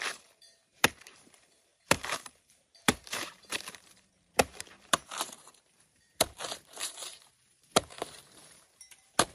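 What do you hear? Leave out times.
A large chopping knife slicing through a banana tree trunk (pseudostem) into rounds.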